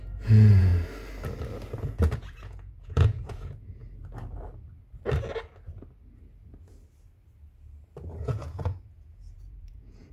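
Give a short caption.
Bench handling noise: a TV circuit board and multimeter test probes being picked up, moved and turned over on a workbench, giving scattered irregular clicks, taps and rustles.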